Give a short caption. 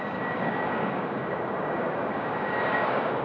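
Jet airliner engines running loud and steady, a full rushing roar with a thin high whine that sinks slowly in pitch.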